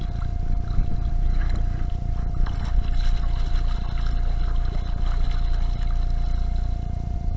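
Muffled water sloshing and a metal sand scoop digging and scraping through sand in shallow surf, heard through a waterproof camera housing. The water rush is loudest about half a second in, and a steady tone runs underneath.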